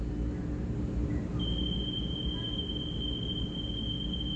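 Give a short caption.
A standing train and underground platform give a steady low rumble with a hum.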